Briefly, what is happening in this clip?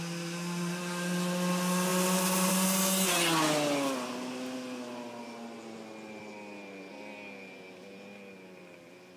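Dirt bike engine accelerating hard, shifting up through several gears as it approaches.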